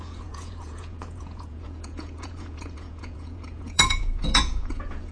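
Close-miked mouth sounds of chewing cheese-baked potato fries: soft, wet chewing with small crunches. About three and a half seconds in, a sudden louder, noisier stretch lasting more than a second.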